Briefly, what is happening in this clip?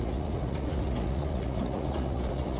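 Steady ambient blend of running shower water and rain over the low, constant hum of a washing machine, with faint scattered drip ticks.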